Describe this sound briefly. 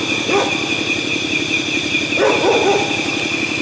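Night insect chorus of crickets: a steady high pulsing trill over a lower steady drone.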